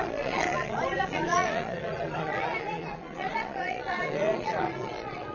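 Several people talking at once in lively, overlapping chatter.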